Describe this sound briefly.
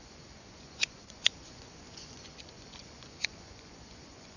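Knife blade cutting small chips from the tines of a wooden fork being carved.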